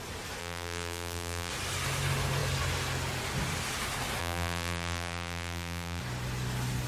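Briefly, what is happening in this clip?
Steady rain with a vehicle passing on a wet road.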